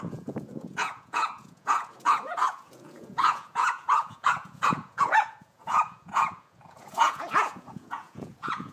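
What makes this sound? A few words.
dog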